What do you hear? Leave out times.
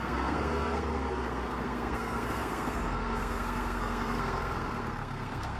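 Radio-controlled model dump trucks running over dirt, their electric motors and gearboxes whining and rising and falling in pitch with the throttle.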